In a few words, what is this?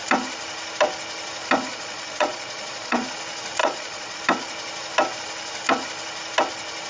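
clock tick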